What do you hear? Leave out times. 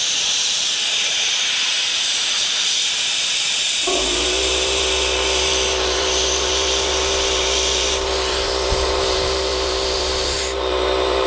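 Electric air pump running with a steady hum, inflating a fishing buoy, with air hissing throughout.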